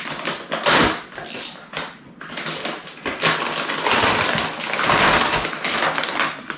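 Clear plastic packaging bag crinkling and rustling as it is worked open and a part is pulled out of it. The crackling comes in irregular spurts, loudest about half a second in and again around four and a half to five and a half seconds in.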